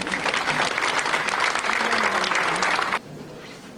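Audience applauding, a dense patter of many hands, cut off suddenly about three seconds in, leaving faint room tone.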